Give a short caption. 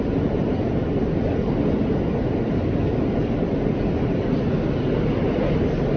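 NYC Subway G train running along the track, heard from inside the car.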